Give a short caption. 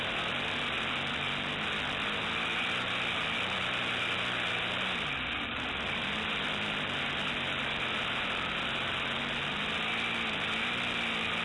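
Dirt modified race car's V8 engine at racing speed, heard loud from inside the cockpit.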